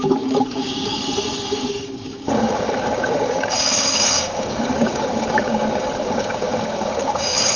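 Underwater sound through a diver's camera: a steady watery rush with three bursts of bubbling hiss a few seconds apart, the diver's breathing bubbles from the regulator.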